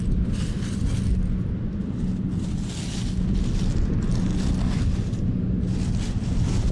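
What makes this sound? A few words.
seashells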